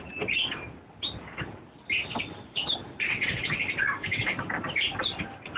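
Canary chicks chirping in quick, busy bursts of high calls, with a short lull about a second in.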